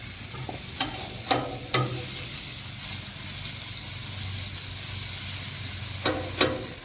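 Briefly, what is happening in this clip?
Sliced mushrooms and diced onions sizzling in oil and butter on a Blackstone steel flat-top griddle, while a metal spatula scrapes and clicks against the griddle as they are turned.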